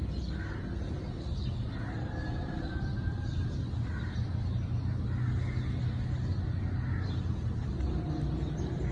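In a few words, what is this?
rooster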